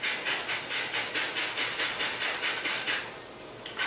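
Lemon rind scraped along a handheld stainless steel rasp zester in quick, even strokes, about five a second. The scraping pauses briefly a little after three seconds in, then starts again.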